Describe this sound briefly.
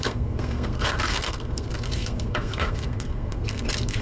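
The wrapper of a hockey trading-card pack crinkling and tearing as it is opened and handled.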